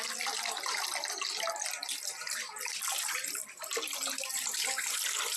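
Water sloshing and splashing in a plastic washbasin as a toddler sits and moves about in it, handling a garden hose.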